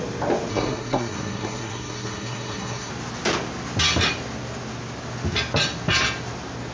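Sharp metallic clinks and knocks from handling the sheet-metal parts of an air-conditioner unit. They come in small clusters, about half a second in, around the middle and again near the end, over a steady low hum.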